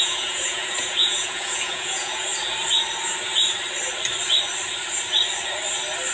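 An insect chirping, short high chirps repeating roughly once a second, over a steady hiss and low hum; a faint click about four seconds in.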